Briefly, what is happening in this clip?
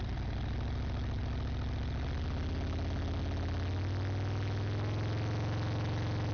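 2018 Harley-Davidson Breakout's Milwaukee-Eight 114 V-twin running through an aftermarket Vance & Hines exhaust. It idles steadily for most of the time.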